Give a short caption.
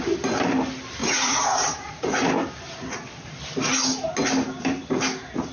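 Metal spatula scraping and stirring around a kadai in repeated irregular strokes.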